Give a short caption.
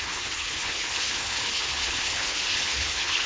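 Paniyaram batter frying in oil in the wells of a hot kuzhi paniyaram pan: a steady sizzle.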